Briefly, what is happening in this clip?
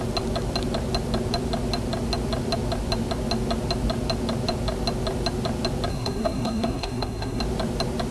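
Magnetic stirrer running under a flask.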